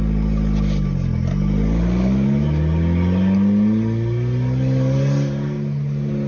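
Straight-piped VW GTI engine and exhaust pulling through the gears, heard from inside the car, running on fresh spark plugs and a new coil pack. The pitch climbs, dips at a shift about a second in, climbs again, then drops at another shift a little past halfway and holds nearly steady.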